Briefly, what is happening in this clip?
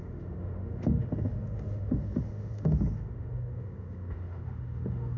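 Kayak being paddled on calm water: paddle strokes with a few sharp knocks.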